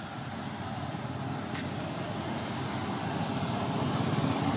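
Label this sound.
vehicle engine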